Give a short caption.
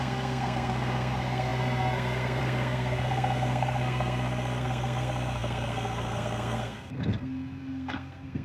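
JCB 3DX backhoe loader's diesel engine running steadily while it works its hydraulics, digging and moving sand.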